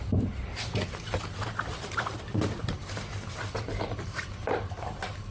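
Handling noise of a patio umbrella: the canopy fabric rustling and the umbrella's ribs clicking and knocking together, with three louder knocks spread through.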